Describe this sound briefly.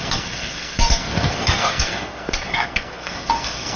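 Metal spoon clinking and scraping against a ceramic mixing bowl while scooping out a thick filling: irregular taps, a few of them sharp and ringing briefly.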